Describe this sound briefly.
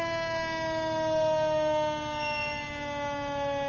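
Fire engine's diesel engine running steadily as the apparatus pulls out of the station.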